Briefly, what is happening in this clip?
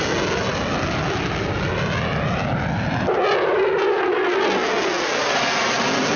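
F-16 fighter jet's engine heard from the ground during an aerobatic display, loud and continuous.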